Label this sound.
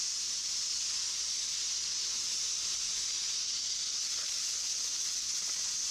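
drain jetter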